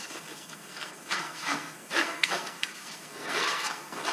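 Handling noise as a four-foot LED tube is unpacked and handled: a few short rubbing scrapes and light knocks of cardboard and plastic, the fullest near the end.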